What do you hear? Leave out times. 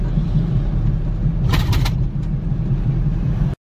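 Mini truck engine droning steadily with road noise, heard from inside the cab while driving on the highway.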